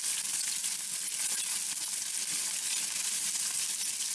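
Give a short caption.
Sliced onions frying in hot oil in a nonstick pan, a steady sizzle with fine crackling, stirred with a spatula now and then as they are cooked toward brown.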